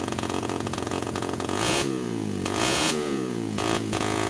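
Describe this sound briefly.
Stock Suzuki Satria FU 150's single-cylinder four-stroke engine breathing through an aftermarket RCB Purba exhaust, revved by hand on a stand. It runs steadily at low revs.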